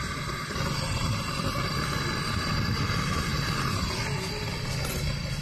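Gas brazing torch hissing steadily while it brazes a service valve onto a refrigerator compressor's copper tube. The hiss shifts slightly about three and a half seconds in.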